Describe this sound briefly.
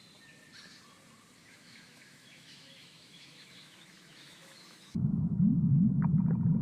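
A run of separate animal sounds.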